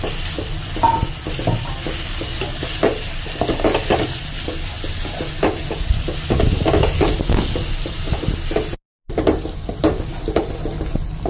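Sliced onions sizzling as they fry in oil in an aluminium pot, stirred with a wooden spoon that scrapes and knocks against the pot in many short clicks. The sound cuts out for a moment about nine seconds in.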